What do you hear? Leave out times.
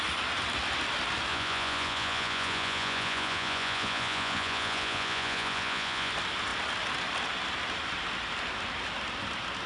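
Model trains running on a layout: a steady hiss of wheels and motors on the track, with faint clicks as the wheels cross rail joints and points.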